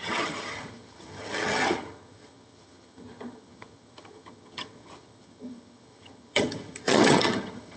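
Molded plastic parts of a General Electric Spectra RMS circuit breaker being worked loose by hand. Two rubbing scrapes come first, then a few light ticks, then near the end a sharp click and a louder scrape that fades.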